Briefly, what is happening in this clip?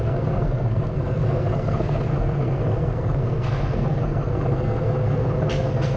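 Onewheel electric board rolling along city asphalt: a steady low rumble from the tyre and road, with the hub motor's whine drifting slowly in pitch as the speed changes.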